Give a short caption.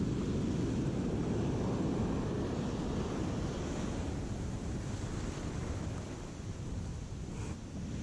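Ocean surf breaking and washing up the beach, mixed with wind buffeting the microphone.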